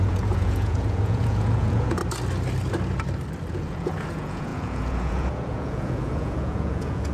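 Street traffic noise: a steady low engine rumble under a general hum of the street, with a few light clicks.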